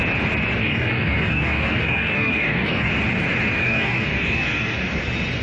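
Jet aircraft engines running steadily: an even rushing hiss with a thin high turbine whine over it.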